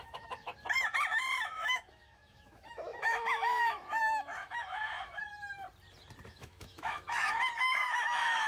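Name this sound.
rooster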